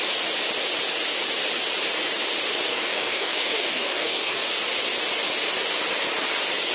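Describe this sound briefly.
Steady loud rush of wind over an outside-mounted camera on a Zenith STOL CH750 in flight, with the aircraft's engine and propeller buried in the hiss.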